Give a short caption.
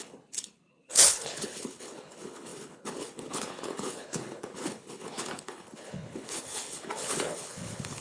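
Utility knife slicing through the packing tape and cardboard of a shipping box, with the cardboard and tape tearing as the flaps are pulled open: irregular scraping and ripping strokes with short pauses between them.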